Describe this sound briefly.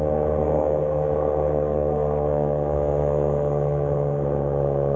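Vespa scooter engine running at steady revs while riding, with an even, unchanging pitch.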